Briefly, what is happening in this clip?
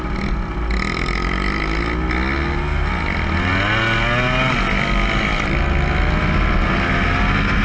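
Kawasaki KE100's two-stroke single-cylinder engine revving up and dropping back again and again as the bike pulls away and runs through the gears on a gravel road, heard close from a camera mounted on the bike.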